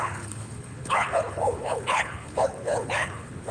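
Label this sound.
dog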